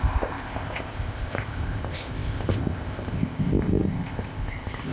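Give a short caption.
A motor vehicle driving past on the road.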